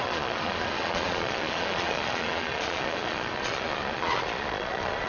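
Union Pacific train rolling slowly past at about 5 mph: a steady rumble of the cars, with wheels clicking over the rails about once a second. A faint high wheel squeal comes in near the end.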